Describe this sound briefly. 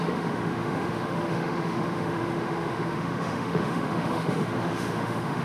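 Steady, even drone of a boat's engine, its hum unchanging, heard from inside the boat's enclosed deck; the fireworks themselves are barely heard.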